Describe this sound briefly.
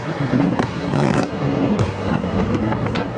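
Daytime aerial fireworks shells bursting in a rapid, continuous barrage.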